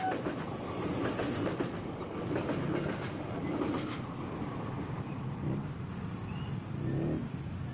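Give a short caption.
KRL commuter electric train running past, with a steady rumble and repeated clicking of wheels over the rails. A steady high warning tone.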